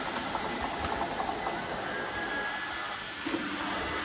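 ILIFE V5s Pro robot vacuum cleaner running: a steady, quiet hiss of its motor and brushes.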